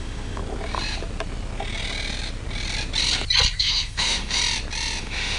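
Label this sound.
bird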